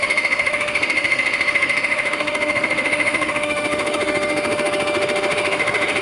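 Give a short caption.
Vertical knee milling machine decking the cast-iron deck of a 1927 Chevrolet engine block with a spindle-mounted cutter: a steady machining whine with cutting noise under it. The deck is warped like a taco, so the pass cleans up only its ends.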